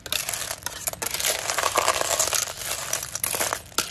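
Metal spatula stirring shell-on river snails (hoi sai) in an aluminium pot, the shells clattering and scraping against the pot with a crackly frying noise and many small clicks.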